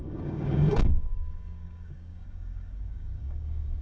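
A rising rush ending in a loud shutting thud about a second in, followed by the low, steady rumble of the vehicle's engine and road noise as it drives on.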